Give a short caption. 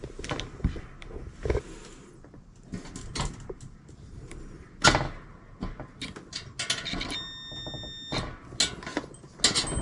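Hand work on a clothes dryer's heating element assembly.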